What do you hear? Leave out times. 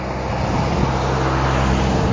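Airbus A319 twin-jet on final approach.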